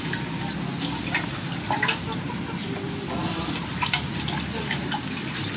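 Water splashing and dripping in a stainless steel basin as hands stir and lift noodles soaking in cold water, in small irregular splashes.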